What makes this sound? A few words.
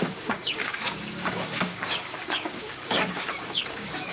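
rooster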